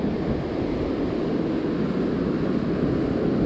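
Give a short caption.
Ocean surf breaking and washing up a sandy beach, with wind buffeting the microphone in a steady, loud rush.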